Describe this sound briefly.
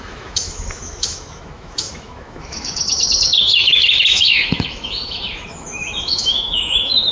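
A bird singing.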